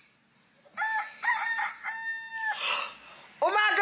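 A rooster crowing, beginning about half a second in: a few short clipped notes, then one long held note. A second rising call starts near the end.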